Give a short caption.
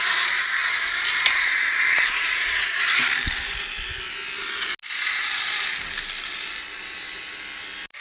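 Small toy robot's electric motor buzzing, a steady hissy whir.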